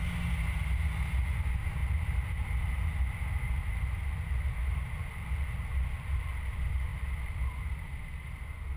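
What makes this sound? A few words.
vehicle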